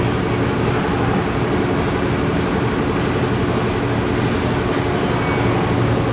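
Steady background noise of a large retail store: an even low hum and hiss, with a faint steady tone.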